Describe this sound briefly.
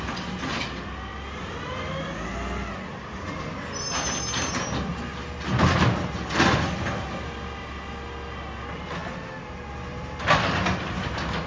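Garbage truck at work: its engine runs steadily.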